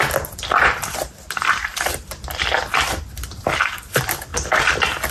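Squishy toy squeezed over and over in two hands, giving a run of short, soft crackly squish sounds at irregular intervals, roughly one or two a second.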